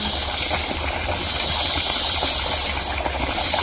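Steady high hiss of outdoor background noise, with the drawn-out end of a spoken 'yeah' in the first moment.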